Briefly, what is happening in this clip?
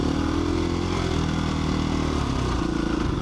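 KTM 350 EXC-F dirt bike's single-cylinder four-stroke engine running at slow trail pace, its pitch rising and falling gently with the throttle.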